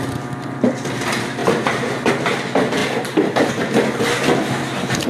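A Ragdoll kitten batting and shoving a long cardboard box across a tile floor: irregular knocks and scrapes, about two a second, over a steady low hum.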